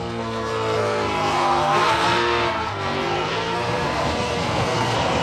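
Supercharged burnout car's engine held at high revs during a burnout, its rear tyres spinning in thick smoke; the engine pitch dips and climbs about one and a half to two and a half seconds in as the throttle is worked.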